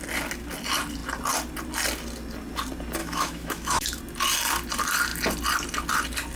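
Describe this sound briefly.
Close-miked crunching and chewing of a breaded fried shrimp.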